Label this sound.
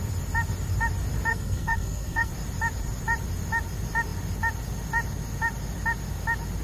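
thunder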